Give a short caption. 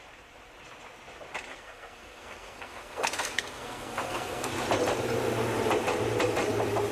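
Ohmi Railway's two-car electric train 105F approaching and passing close by, its wheels clicking over the rail joints.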